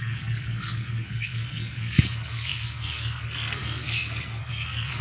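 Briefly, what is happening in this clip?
Plantation ambience: birds and insects chirping over a low steady hum.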